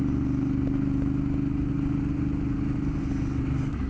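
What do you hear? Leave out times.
Adventure motorcycle engine running under way on a dirt road. Its revs rise and drop back several times.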